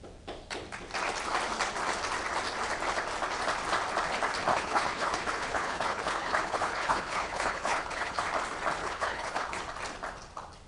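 An audience applauding. A few separate claps come first, the clapping fills in within about a second, holds steady, and dies away near the end.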